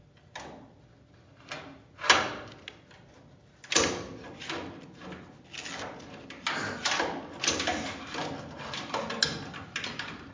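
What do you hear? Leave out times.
Hands working metal parts and a paper template against a car's frame rail.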